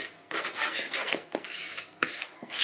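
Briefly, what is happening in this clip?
A kitchen utensil scraping and stirring through cake batter in a plastic measuring jug, in quick repeated strokes: beaten egg whites being folded gently into sponge batter.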